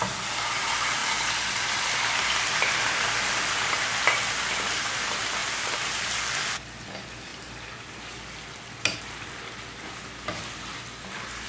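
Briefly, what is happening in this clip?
Minced meat sizzling in hot oil in a frying pan, stirred and broken up with a wooden spatula that scrapes and taps the pan.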